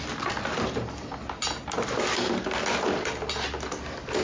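Clear plastic packaging bag crinkling and rustling as a plastic toy is worked out of it, with irregular crackles and a few sharper taps.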